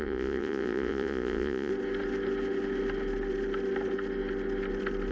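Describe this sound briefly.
A small boat's outboard motor running steadily at cruising speed, an unchanging engine drone over a hiss of water.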